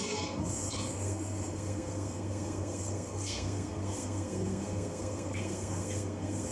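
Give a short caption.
Gloved hands handling small containers on a kitchen counter.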